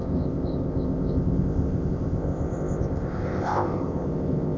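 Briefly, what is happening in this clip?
Steady car engine and tyre road noise heard from inside the cabin while driving.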